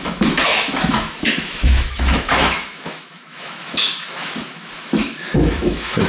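Irregular knocks, bumps and rustles, with heavy thumps about one and a half seconds in and again in the middle, and a louder noisy burst near the end.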